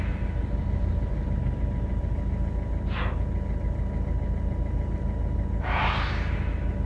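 Steady low rumble of a car driving on the road, with two whooshes of passing traffic: a short one about two and a half seconds in and a longer one about five and a half seconds in.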